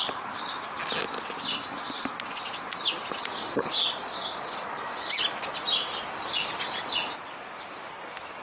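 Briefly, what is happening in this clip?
Birds chirping: many short, high chirps come thick and fast.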